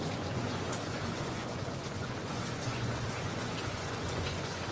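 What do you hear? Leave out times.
Steady rain-like patter: a soft, even hiss with scattered faint ticks.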